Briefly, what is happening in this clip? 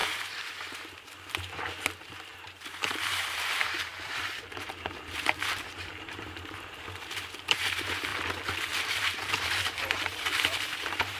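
Dry fallen leaves crunching and rustling underfoot and under bike tyres on a forest trail, with frequent small clicks and knocks.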